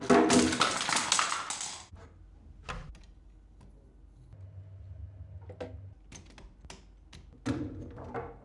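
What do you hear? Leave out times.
Lego Technic plastic pieces clicking and rattling as they are handled and snapped together, with many short sharp clicks.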